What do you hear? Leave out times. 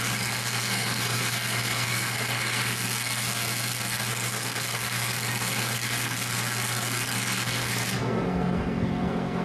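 Flux-core wire-feed welding arc crackling steadily as a bead is laid on a steel log-splitter wedge at about 140 amps.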